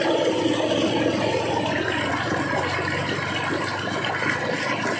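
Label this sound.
pouring water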